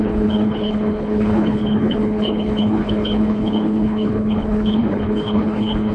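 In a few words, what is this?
jet ski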